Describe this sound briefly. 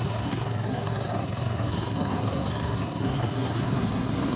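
Small single-cylinder petrol engine of a 7.5 hp power tiller running steadily under load while its rotary tines till the soil.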